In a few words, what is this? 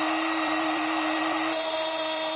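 CNC router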